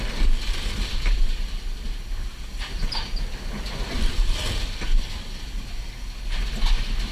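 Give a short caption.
Wind rumbling and buffeting the microphone of a camera riding a Frog Hopper bounce ride, its loudness rising and falling unevenly. Several short higher-pitched sounds come and go over it.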